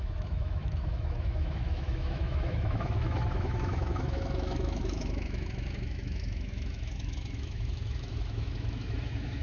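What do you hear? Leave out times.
ČSD class T 478.1 'Bardotka' diesel locomotive pulling a passenger train past, its diesel engine working under load with a heavy low rumble.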